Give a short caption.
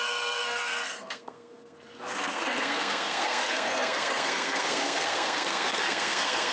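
Lionel O-gauge GP-20 model diesel locomotive running on three-rail track.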